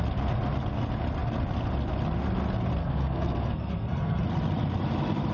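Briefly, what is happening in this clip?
Modified Jeep YJ race car's 560 hp engine through Dynomax race bullet mufflers, loud and rumbling.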